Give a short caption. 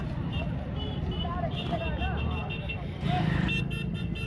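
Busy road with crowd voices and running vehicle engines. Vehicle horns sound in short, rapidly pulsing bursts several times.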